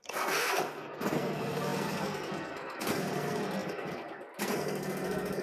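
Husqvarna Z254 zero-turn mower's engine starting about a third of a second in and then running steadily, with a few sudden breaks in the sound.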